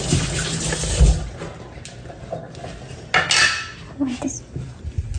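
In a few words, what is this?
frying pan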